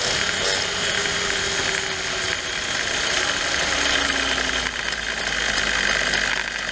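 Moped's small two-stroke engine running under way, mixed with steady wind and road noise on the moving bike.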